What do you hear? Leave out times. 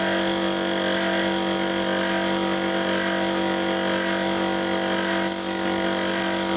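Air-compressor motor running steadily with an even hum.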